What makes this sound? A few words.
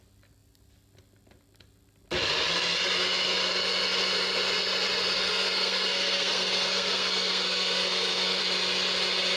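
blender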